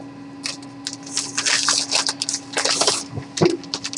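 Plastic wrap being torn and crinkled off a vinyl LP: a run of irregular crackling rips from about half a second in until just past three seconds.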